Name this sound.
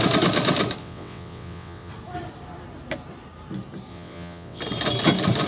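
sewing machine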